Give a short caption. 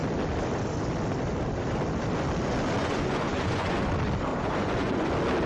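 Loud, steady wind rushing over the microphone of a camera moving at road speed, over the rumble of road traffic and engines.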